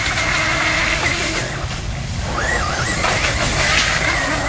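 Brushless electric motor of a hydroplaning RC monster truck whining as it skims across standing water, over the steady hiss of water spray. The whine holds steady, drops away about two seconds in, then swoops up and down with the throttle before steadying again.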